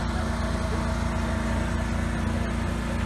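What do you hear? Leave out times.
An engine running steadily at an unchanging speed.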